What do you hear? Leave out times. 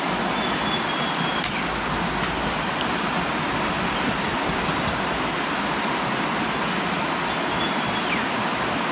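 Shallow river running steadily over rocks, a constant hiss of rushing water.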